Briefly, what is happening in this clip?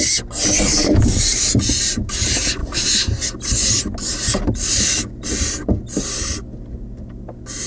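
Barn owl owlets' begging calls.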